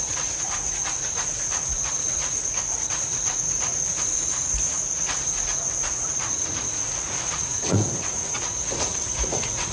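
Crickets trilling in one steady high-pitched tone, with faint scattered ticks and a single knock about seven and a half seconds in.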